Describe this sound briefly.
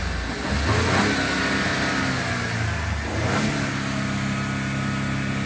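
Ford pickup truck's engine being revved.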